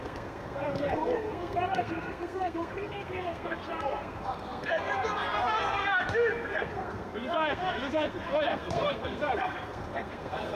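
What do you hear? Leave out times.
Footballers' voices shouting and calling to one another across an open pitch during play, coming in bursts, with a few sharp knocks scattered among them.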